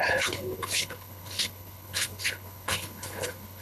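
A deck of tarot cards being shuffled by hand: faint, irregular soft clicks and snaps of the cards against each other.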